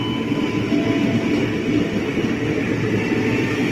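Electric commuter train (KRL multiple unit) pulling out of the station at low speed, with a steady rumble of wheels on the rails and a few faint thin whines.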